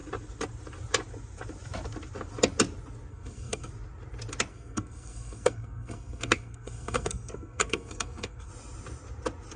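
Irregular small clicks and taps of a hand tool and the plastic hood release handle being worked at its mounting bracket while the new hood release cable is fitted, over a steady low hum.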